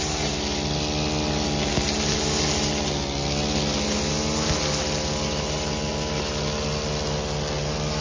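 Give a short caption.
String trimmer engine running at high revs, its line cutting through thick, tall grass.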